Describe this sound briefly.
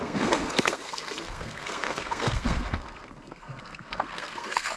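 Wading through shallow marsh water in waders.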